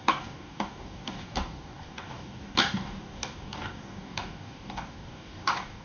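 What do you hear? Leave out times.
Scattered small clicks and ticks of a 2 mm hex driver working screws out of a DJI Phantom 2's plastic leg, with the tiny screws set down in a plastic lid.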